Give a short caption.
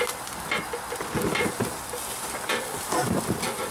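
Pork back ribs sizzling on a charcoal grill, with irregular clicks and snips of metal tongs and kitchen scissors as the rack is cut into single ribs. A couple of sharper clicks stand out.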